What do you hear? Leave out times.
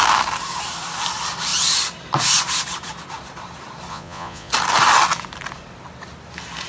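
A hand rubbing an adhesive silk-screen stencil transfer down onto a canvas.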